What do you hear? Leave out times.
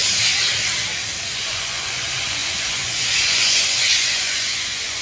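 Steam locomotive 5917 giving off a steady hiss of steam.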